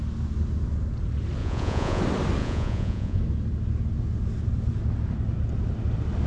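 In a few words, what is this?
ocean waves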